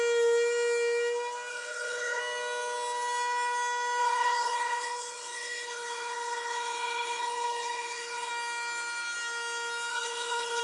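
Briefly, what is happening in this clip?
Router on a guitar binding jig running at full speed, a loud, steady, high whine, as it cuts the binding channel along the edge of a guitar body. The level rises and falls as the body is fed past the bit.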